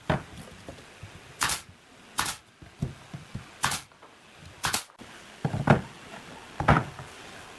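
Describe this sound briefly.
Sharp knocks on pine workpieces as doweled, glued parts are driven together and fastened.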